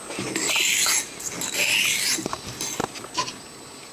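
Old Wade & Butcher 7/8 straight razor being honed on a wet Norton combination waterstone: two rasping strokes of the blade along the stone, followed by a few light clicks.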